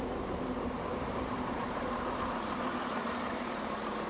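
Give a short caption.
Transport for Wales diesel multiple unit pulling out along the platform: a steady engine and wheel rumble with a low hum.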